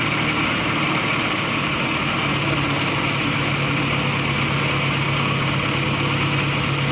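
Engine of a Chance Rides miniature amusement-park train locomotive running steadily, a constant low drone.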